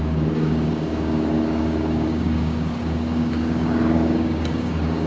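Steady drone of a running engine, its pitch wavering slightly, over a constant low hum.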